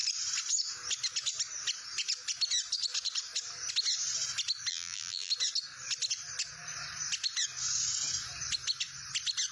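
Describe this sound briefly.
Olive-backed sunbird giving a rapid, continuous high-pitched chattering 'ngriwik' call, the agitated call used as a lure to make other sunbirds answer.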